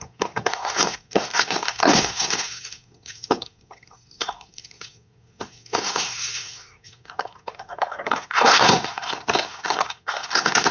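Plastic wrappers of trading card packs being handled and torn open: irregular crinkling rustles in clusters, the loudest burst about three quarters of the way in.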